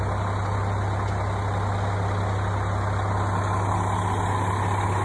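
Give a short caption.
Diesel railcar's engine running with a steady low hum as the train draws slowly along the platform and stands.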